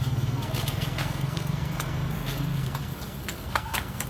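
A steady low hum with scattered sharp clicks of a spoon and bamboo skewers against a plate.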